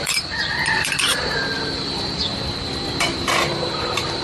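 Oil sizzling steadily around river prawns frying in a pan, with a few sharp clinks of a spoon against a small ceramic bowl as hoisin sauce is scraped into the pan.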